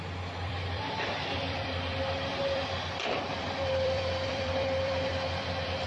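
Hydraulic excavator's diesel engine running steadily with a steady whine as the machine swings and digs into loose rock. A single sharp clank comes about two and a half seconds in.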